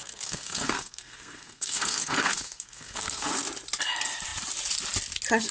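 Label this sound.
plastic film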